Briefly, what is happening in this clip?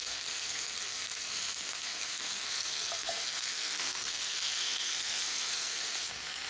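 Pork belly strips sizzling on a hot tabletop grill pan, a steady dense fry with a few light clicks.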